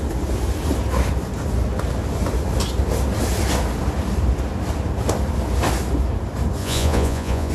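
Whirlpool WFO3P33DLXUK dishwasher running mid-cycle behind its closed door: a low steady hum with faint scattered ticks.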